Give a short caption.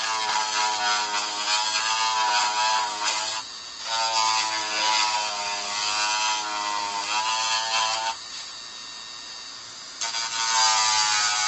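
Handheld rotary tool trimming the edge of ABS plastic armour, its motor whine wavering in pitch as the bit bites into the plastic.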